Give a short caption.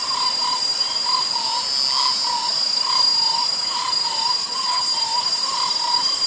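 Steady chorus of insects.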